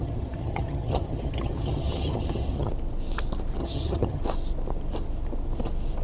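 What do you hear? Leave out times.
A person biting into and chewing a double-stacked burger close to the microphone: soft, irregular wet mouth clicks and smacks over a low steady background hum.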